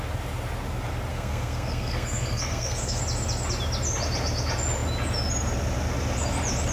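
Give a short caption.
Class 68 diesel-electric locomotive 68031, with its Caterpillar V16 engine, approaching with a train of coaches: a deep engine drone and rumble that grows louder as it nears.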